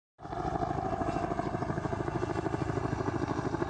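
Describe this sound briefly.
Mi-2 helicopter's twin turboshaft engines and main rotor in flight as it passes overhead.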